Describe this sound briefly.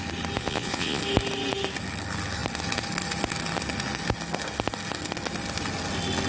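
Stick (shielded metal arc) welding on a steel tube: the electrode's arc crackling and spitting steadily as a bead is run.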